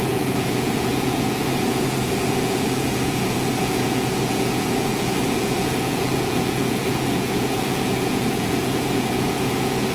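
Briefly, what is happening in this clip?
Two-stage induced-draft gas furnace with low-NOx burners running steadily: a continuous mechanical hum from the inducer, burners and blower.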